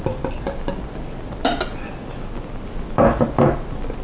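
Beer poured from a glass bottle into a drinking glass, faint splashing and clinking, then two sharp knocks of glass on a glass tabletop about three seconds in as the bottle is set down; the knocks are the loudest sounds.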